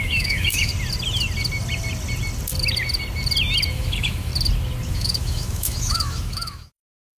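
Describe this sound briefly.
Woodland birdsong: several birds chirping and singing in short rising and falling notes, with a high, rapidly repeated call running through it over a steady low rumble.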